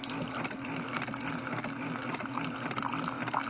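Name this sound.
coffee maker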